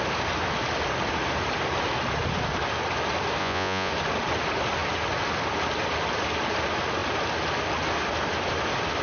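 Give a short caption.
Wide, shallow river flowing over a stony bed and small riffles: a steady rush of running water.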